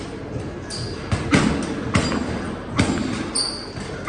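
Gloved punches landing on a heavy bag: about six hard thuds at an uneven pace, two in quick succession about one and a half seconds in.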